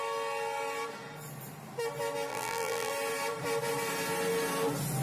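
Train air horn sounding twice: a blast that cuts off about half a second in, then a longer blast of about three seconds. Near the end the horn stops and the rumble of the passing WDG4 diesel locomotive, an EMD 16-cylinder two-stroke, takes over.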